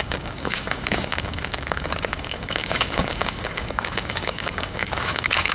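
Sulphur-crested cockatoos feeding from a tray of seed mix: a dense, irregular crackle of sharp clicks as their beaks crack seed husks and rummage through the seed.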